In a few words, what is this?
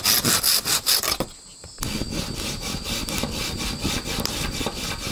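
hand saw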